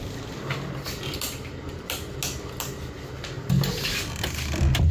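A door being opened and walked through: a string of light clicks and knocks from the handle, latch and steps, then a heavy thud about five seconds in as the door is pulled shut.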